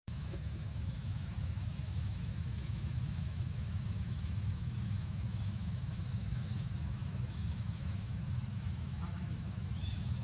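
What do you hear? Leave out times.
Outdoor forest ambience: a steady high-pitched drone over a low rumble.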